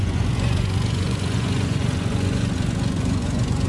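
Air-cooled flat-six of an RWB-bodied Porsche 911 (993) idling steadily, a deep, even engine note.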